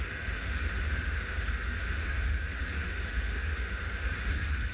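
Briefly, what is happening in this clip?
Go-kart engine running steadily on track, with a heavy low rumble underneath.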